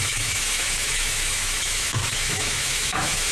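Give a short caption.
Chicken drumsticks sizzling on a hot ribbed grill pan, a steady hiss, with a few sharp clacks of metal tongs against the pan as the pieces are turned.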